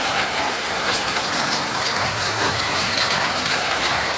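Heavy rain falling steadily, an even hiss of rain on the ground and the surfaces around.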